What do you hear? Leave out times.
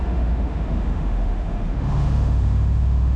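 Electric trams passing at close range.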